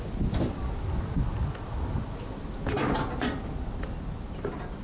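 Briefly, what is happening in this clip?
Knocks and clanks from a steel-framed gangway with wooden decking as it is crossed.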